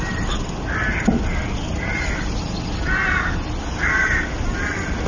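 Cat giving a series of short meows, about one a second, with one sharp click about a second in.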